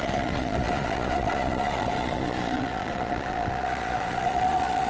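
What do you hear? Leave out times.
Hamburg S-Bahn class 474 electric multiple unit running past along the platform: wheels rumbling on the rails under a steady whine that holds one pitch.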